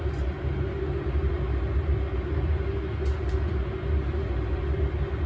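Steady low rumble with a constant hum, with a few faint light clinks a little over three seconds in.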